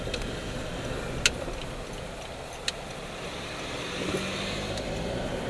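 Car driving, heard from inside the cabin: a steady low engine and road rumble, with a few sharp clicks or rattles, the loudest about one and a half seconds in.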